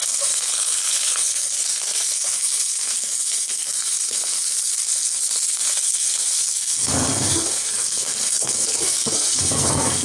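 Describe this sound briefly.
Sliced onions sizzling as they fry in seasoned oil in a nonstick frying pan.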